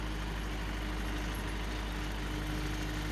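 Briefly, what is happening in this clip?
Cab tractor's diesel engine running steadily while driving a rear-mounted rotary slasher through long grass.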